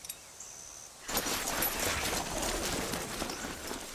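Boots tramping through tall grass: a loud, dense rustling that starts about a second in, after a quieter stretch of open-field background.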